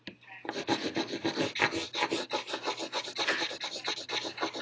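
Pencil scratching on paper in quick back-and-forth shading strokes, about eight a second, starting about half a second in.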